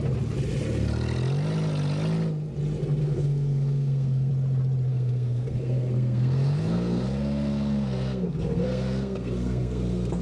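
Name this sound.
car engine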